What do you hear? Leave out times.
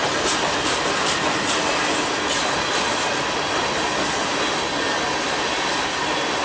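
Freight train's boxcars rolling past close by.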